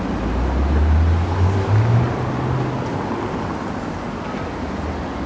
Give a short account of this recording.
Fullmoon on Istanbul, nightwalk from Fulya through Şişli to Nışantaşı. Part I